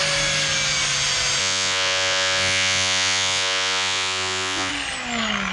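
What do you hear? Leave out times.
Angle grinder with an abrasive disc grinding steel, running steadily.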